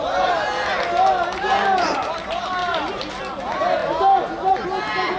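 Footballers and coaches shouting and calling to one another across an outdoor pitch, several voices overlapping. Two short sharp knocks come about four and four and a half seconds in.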